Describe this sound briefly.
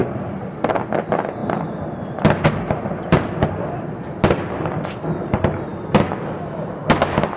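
Fireworks going off.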